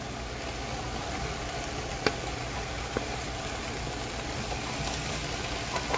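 Steady sizzling in a hot wok as diced zucchini, yellow squash and corn are scraped in from a plate with a wooden spatula, landing on frying chicken and onion. A sharp tap comes about one and a half seconds in, and a couple of lighter knocks follow.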